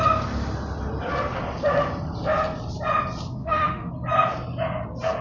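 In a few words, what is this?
dog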